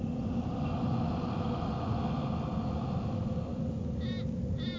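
A steady low rumble with a constant hum under it, and two short chirps near the end.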